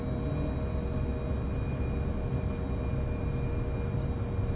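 Cockpit noise of a Cessna Citation M2 taxiing: its twin Williams FJ44 turbofans running at low taxi power, a steady low rumble with a steady whine over it.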